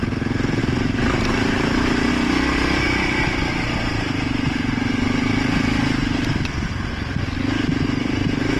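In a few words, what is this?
quad engine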